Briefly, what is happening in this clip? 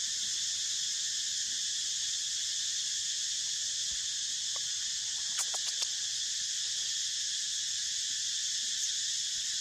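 Loud, steady drone of forest insects, several high pitches held without a break.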